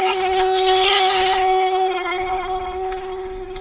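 Saxophones holding two very soft, pure-sounding long notes, one high and one lower, fading slowly. A breathy air noise sits over them in the first couple of seconds, and two faint clicks come near the end.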